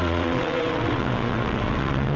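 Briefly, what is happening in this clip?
Powered parachute's engine and propeller running loud in flight.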